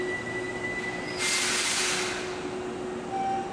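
Electric commuter train at the platform: a thin, steady high squeal, then two short, loud bursts of compressed-air hiss, one about one and a half seconds in and one near the end, with a brief lower tone just before the second.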